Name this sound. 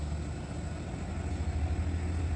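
freight train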